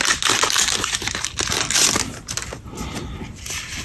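Foil Yu-Gi-Oh booster pack wrapper crinkling and tearing as it is opened by hand, a dense rustle that dies down about two and a half seconds in.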